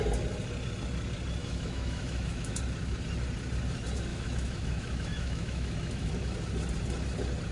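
Land Rover Discovery Td5's five-cylinder turbodiesel running as the vehicle drives, a steady low rumble.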